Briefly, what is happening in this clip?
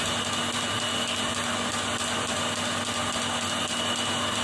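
A cat eating canned pâté cat food, chewing and licking, with irregular small clicks and smacks over a steady background hiss.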